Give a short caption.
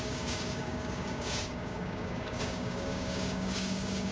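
Tohoku Shinkansen train running along the platform, heard from a seat inside the carriage.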